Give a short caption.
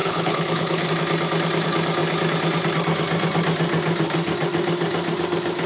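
CNY E900 computerised embroidery machine stitching steadily: a fast, even needle rhythm over a steady hum, with a faint whine that steps up and down in pitch now and then as it works through the design.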